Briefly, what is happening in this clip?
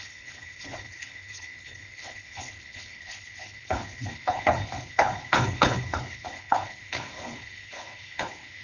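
Wooden spoon stirring ground meat sautéing in a frying pan: faint steady sizzle.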